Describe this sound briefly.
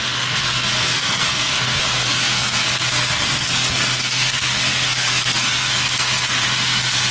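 N-scale model freight train running on the track toward the microphone: a dense, rain-like rushing hiss of wheels on rail growing steadily louder as it approaches.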